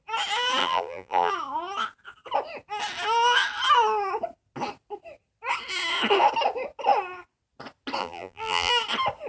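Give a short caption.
Infant crying: repeated high-pitched cries broken by short breaths.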